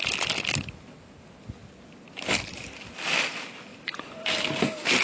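Clear plastic zip bags crinkling and rustling as they are handled, in several short bursts with a quiet pause of about a second and a half in the middle.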